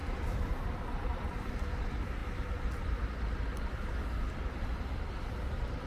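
Diesel coach bus running as it pulls slowly past: a steady low engine sound with a faint hum over it.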